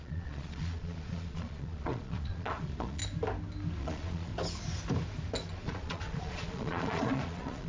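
Household movement sounds: a string of small knocks and clicks, like a door and cupboard being handled, and footsteps, with a louder rustle near the end as someone settles onto a bed.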